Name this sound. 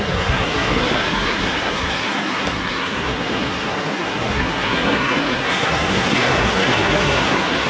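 surf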